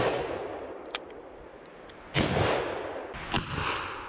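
Two shots from a Smith & Wesson Governor revolver, a little over a second apart, each a sharp crack with a short ringing tail.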